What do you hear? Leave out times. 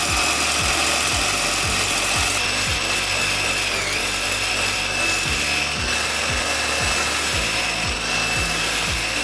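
Electric hand mixer whirring steadily as its beaters whip instant coffee, sugar and amaretto into a thick dalgona foam in a glass bowl.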